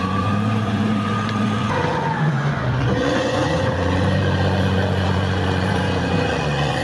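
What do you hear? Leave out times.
Caterpillar D6R XL bulldozer's diesel engine running loudly.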